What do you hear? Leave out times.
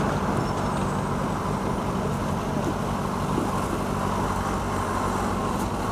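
Traffic and wind noise heard from a motorcycle rider's helmet camera.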